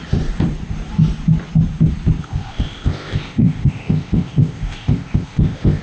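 Fingertip dabbing blobs of rubbing compound onto a car's sheet-metal bonnet, a run of faint, dull taps at about three a second.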